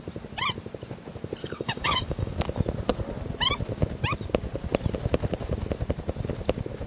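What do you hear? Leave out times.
Dry cornstalks and leaves rustling and crunching as people walk the maze path and push past them.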